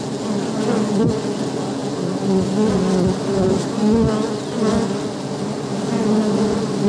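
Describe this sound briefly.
Buzzing of many honeybees flying around, individual buzzes swelling and fading as bees pass.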